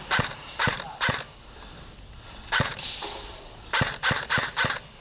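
Airsoft guns firing single shots: five at about two a second, one more about halfway through, then four quick shots near the end.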